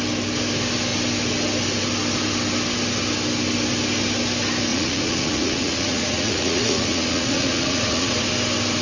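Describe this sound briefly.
Steady machine hum with a constant hiss, holding the same pitch and level throughout.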